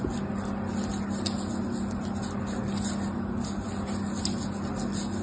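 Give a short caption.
A small blade scratching lines into a bar of dry soap: a continuous scratchy scraping dotted with tiny crackling clicks, over a steady low hum.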